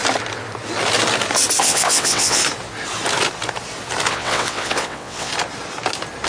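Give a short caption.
Footsteps and scuffing on gritty, snow-dusted pavement, with rustling and scraping handling noise.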